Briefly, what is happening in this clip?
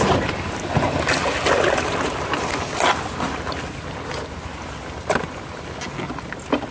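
Small boat moving slowly through still water: soft water lapping and swishing, with a few sharp knocks and clicks here and there.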